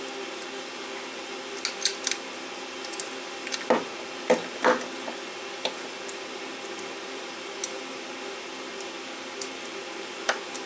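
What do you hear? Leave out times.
Parts of an 1887 St Etienne shotgun being handled during disassembly.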